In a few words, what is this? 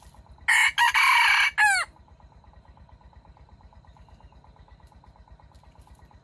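rooster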